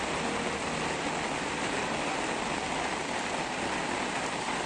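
Heavy rain pouring down, a loud steady rush.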